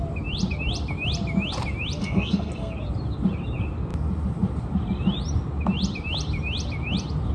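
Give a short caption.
A songbird singing two phrases of quickly repeated, upward-sweeping whistled notes.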